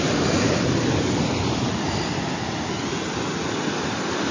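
Sea surf washing steadily against a rock seawall, an even rushing noise with no breaks.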